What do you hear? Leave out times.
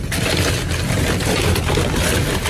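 Rustling, crinkling and light clattering of plastic-fronted cardboard packages and boxes being picked up and shuffled by hand.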